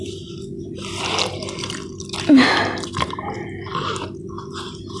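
Blue slime mixed with crushed floral foam being squeezed and kneaded by hand in a plastic bowl: irregular wet squelches and crackles, with one louder squelch that drops in pitch about halfway through.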